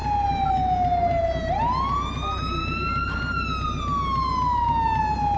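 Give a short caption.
Fire truck siren in wail mode.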